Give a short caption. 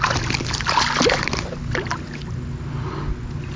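A small hooked smallmouth bass splashing and thrashing at the surface as it is reeled in and lifted out of the water.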